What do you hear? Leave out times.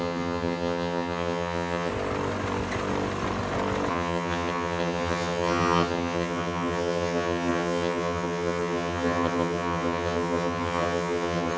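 Lightweight concrete wall panel extruder running: a steady mechanical drone from its electric motors.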